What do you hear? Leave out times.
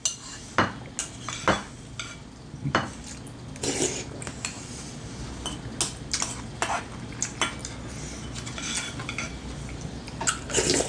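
Chopsticks and a spoon clicking and scraping against ceramic bowls and plates in many separate clinks, with a few short slurps of soup.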